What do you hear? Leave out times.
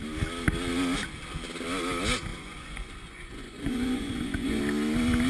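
Dirt bike engine under way on a rough trail, its revs rising and falling over and over as the throttle is opened and closed. Short clattering knocks from the bike jolting over bumps run through it.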